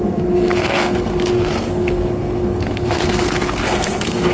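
Steady outdoor noise with a constant low hum, and a few short crunching rustles about a second in and again around three seconds in.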